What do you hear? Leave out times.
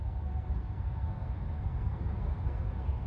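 Steady low rumble of a running vehicle, with two faint steady humming tones above it.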